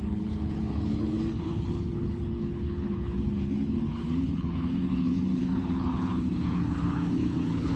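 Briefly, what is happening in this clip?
Off-road vehicle engines running and revving as buggies and 4x4s climb a steep sand dune, their pitch rising and falling, with voices of onlookers in the background.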